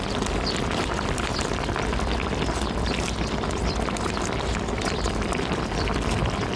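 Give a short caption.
Pot of braised kimchi (kimchi-jjim) simmering.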